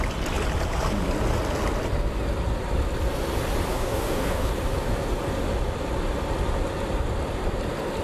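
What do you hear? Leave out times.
Small waves sloshing and splashing right at the microphone, a steady wash of water noise with wind rumbling on the microphone underneath.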